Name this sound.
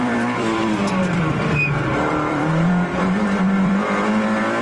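car engine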